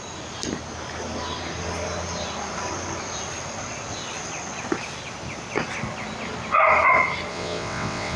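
A dog barks twice in quick succession about six and a half seconds in, over a faint, steady, high insect drone. A few soft clicks come earlier.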